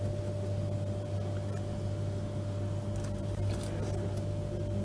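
Steady low hum of room tone, with a few faint clicks and rustles from hands pressing floss halva onto the sides of a cake on a plate, mostly about three to four seconds in.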